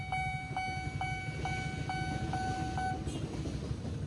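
Level-crossing warning bell dinging about twice a second, stopping about three seconds in, over the steady low rumble of idling motorcycles and a passing CC201 diesel locomotive.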